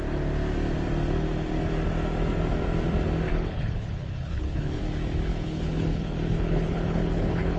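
Vehicle engine running at a steady pitch over constant low road rumble. The engine note eases off briefly about three and a half seconds in, then comes back.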